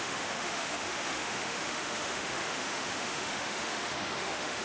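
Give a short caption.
Whitewater rapids rushing over rocks at a waterfall, a loud, steady rush of water close to the microphone.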